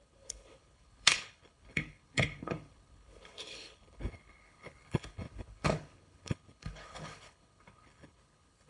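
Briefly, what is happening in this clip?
Wire stripper cutting and stripping a braided USB charging cable: a series of sharp snips, clicks and knocks.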